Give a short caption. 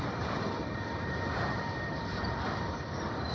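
Freight train of enclosed autorack cars rolling past: a steady rumble and clatter of steel wheels on rail.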